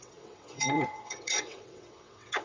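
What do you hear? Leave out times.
A metal spoon clinking against a glass bowl of vinegar dip: a few sharp clinks.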